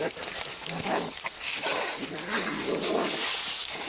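Two cats fighting: low, wavering growls and yowls broken by sharp hisses, the loudest stretch of hissing and yowling near the end.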